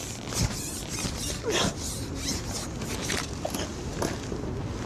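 Scattered light rustles and clicks of handling noise as an angler plays a hooked perch on a short pole, with the sharpest click about three seconds in.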